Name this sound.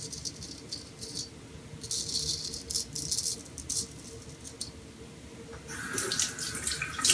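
straight razor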